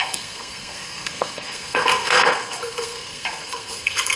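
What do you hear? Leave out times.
Metal hand tools and fittings clinking and knocking against each other during hands-on mechanical work.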